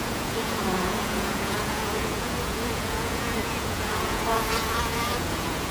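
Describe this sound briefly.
Buckfast honeybees buzzing as they fly about the hive entrance.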